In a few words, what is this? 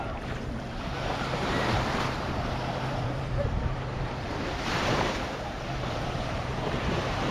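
waves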